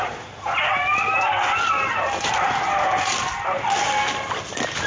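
A pack of beagles baying in the distance, several long, wavering howls overlapping: the hounds are trailing a rabbit. Branches scrape and click close by near the end.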